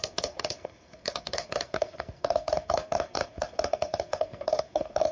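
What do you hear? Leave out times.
Long fingernails tapping rapidly on a green plastic cosmetic toner bottle, in quick runs of clicks with short pauses between them, each run carrying the bottle's hollow ring.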